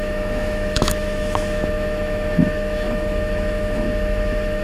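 Steady electrical hum of a running egg incubator, with two faint clicks about a second in and half a second later.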